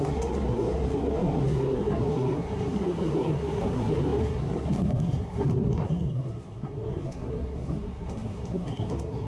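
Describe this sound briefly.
Inside a Class 720 Aventra electric multiple unit running into a station: a steady rumble of wheels on the track, with a few sharp clacks over joints or points. A thin whine from the traction equipment falls slowly in pitch as the train slows.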